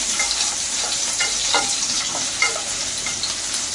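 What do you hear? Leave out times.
Oil sizzling in a non-stick frying pan as nut pieces fry, with a wooden spatula tapping and scraping against the pan as they are stirred.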